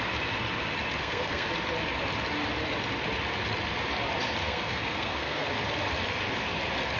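HO-scale model freight cars rolling steadily past on the track, a continuous rolling rumble of small wheels on rail, over an indistinct murmur of people talking in the hall.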